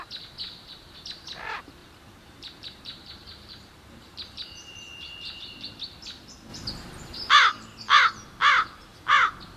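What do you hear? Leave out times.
Crows cawing: many short harsh calls in quick runs.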